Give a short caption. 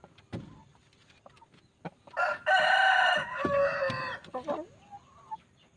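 A rooster clucking in a quick series of short notes.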